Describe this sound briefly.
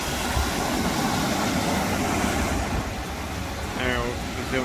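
Steady outdoor background noise: a low rumble with hiss over it, rising and falling in strength.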